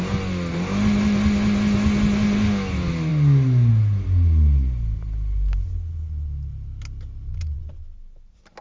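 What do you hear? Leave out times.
A VW Vento's 1.8 four-cylinder engine (AAM) revved while stationary, heard from inside the cabin. First a rev falls away and cuts off abruptly.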